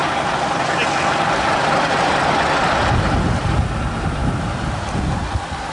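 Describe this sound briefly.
Heavy diesel bus engines running.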